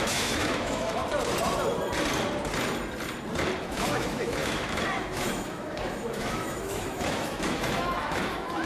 National amusement park, Ulaanbaatar, Mongolei - ball game
basket ball, quite popular in UB here in the amusement park as machine